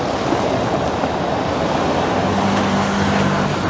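Dense, steady noise of a large protest crowd, a mass of voices blurred together without distinct words, with a low held tone for about a second after the middle.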